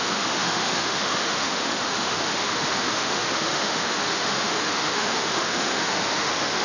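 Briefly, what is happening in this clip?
Small waterfall and cascade rushing over rocks into a pool: a loud, steady rush of water.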